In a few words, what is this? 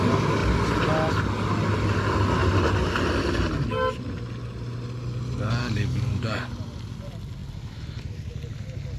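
car engine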